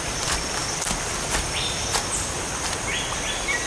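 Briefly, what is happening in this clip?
Night-time insect ambience: crickets chirping steadily.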